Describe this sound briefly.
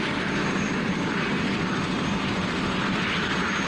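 Helicopter's turbine engine and main rotor running on the ground during startup: a rushing rotor and engine noise with a steady high turbine whine over it, swelling and easing slightly.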